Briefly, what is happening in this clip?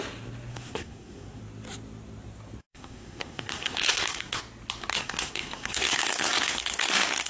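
Plastic packaging crinkling and rustling as hands pull it open and off a squishy toy.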